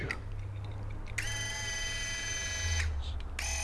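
Small electric linear actuator's DC motor and gearbox running with a steady high whine for about a second and a half, stopping, then starting again about half a second later. It runs only while the momentary switch is held.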